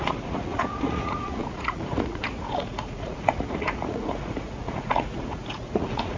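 Close-up eating sounds of a person eating rice, curry and boiled quail eggs by hand: irregular chewing and lip smacks with many small clicks.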